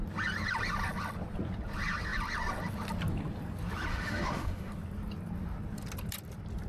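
Boat engine running steadily offshore, with several short, harsh higher-pitched bursts in the first few seconds and a couple of sharp clicks near the end.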